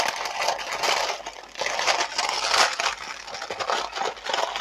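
Brown paper wrapping crinkling and rustling continuously as hands squeeze a paper-wrapped bundle and pull it loose from a cardboard box.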